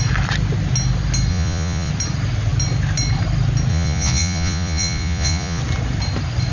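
Dry corn husks rustling and tearing as ears of corn are peeled by hand, over a steady low rumble. Short high-pitched ringing notes come and go throughout.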